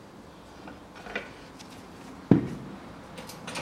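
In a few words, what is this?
spring compressor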